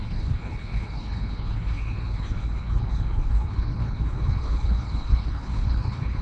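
Outdoor woodland ambience: a steady low rumble with a few faint bird chirps.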